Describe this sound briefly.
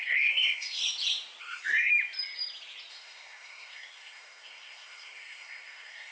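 Small birds chirping in three long bouts of quick, high calls, with quieter stretches between them.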